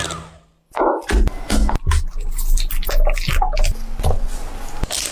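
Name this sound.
hand mixer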